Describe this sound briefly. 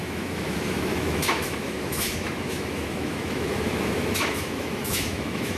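PET bottle blow-moulding machine running.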